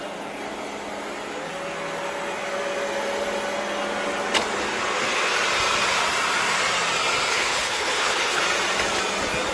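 Philips SmartPro Active robot vacuum's suction fan and brushes running with a steady whir. A sharp click comes a little under halfway through, after which the fan runs louder at raised vacuum power.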